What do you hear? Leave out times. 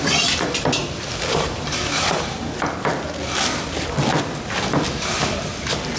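Chef's knife chopping vegetables on a plastic cutting board.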